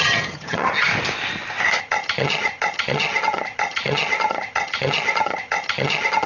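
A knife scraping and clinking inside a peanut butter jar in a steady rhythm, about two strokes a second.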